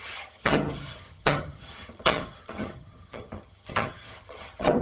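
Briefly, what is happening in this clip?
Wooden sauna bench boards being handled and set down on their supports.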